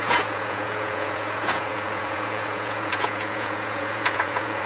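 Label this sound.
hum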